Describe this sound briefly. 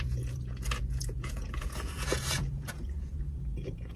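A person chewing a mouthful of soft casserole close to the microphone: irregular small wet mouth clicks and smacks, over a steady low hum.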